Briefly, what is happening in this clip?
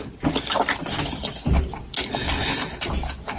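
Close-up chewing of a mouthful of sauce-coated seafood-boil food: irregular wet mouth clicks and smacks, with a few dull low thuds.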